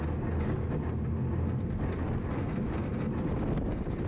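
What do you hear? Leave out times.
ABC Rides tube coaster ride from aboard: the ring-shaped car running along its steel track, with a steady loud rolling rattle and wind on the microphone.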